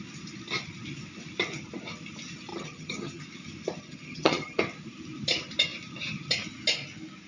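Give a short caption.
Metal spatula scraping and clinking against a wok while sliced shallots and garlic are stir-fried in oil until fragrant, with a steady frying sizzle underneath.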